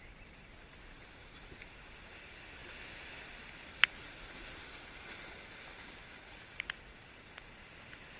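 Small waves washing over shoreline rocks, a steady hiss that swells a little now and then. A single sharp click about four seconds in and two faint clicks near seven seconds.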